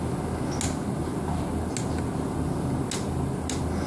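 Four sharp, short clicks over a faint steady low hum, the first three evenly spaced about a second apart.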